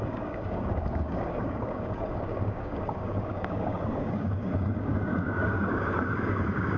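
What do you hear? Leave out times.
Muffled underwater sound heard through a GoPro's waterproof housing: a steady low hum under a constant rushing wash.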